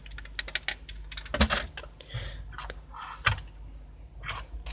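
Irregular light clicks and clatter of plastic model railway track pieces being picked up and moved by hand, with small taps as model train cars are handled and set down on a hard tabletop.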